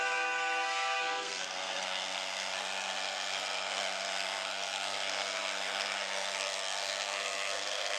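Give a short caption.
Farmall 460 tractor engine running hard under load while pulling a sled.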